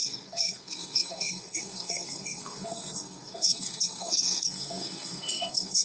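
Ultrasonic dental scaler working along a dog's teeth, its water spray hissing and crackling as it takes off tartar. Under it, a faint short beep repeats about every three-quarters of a second.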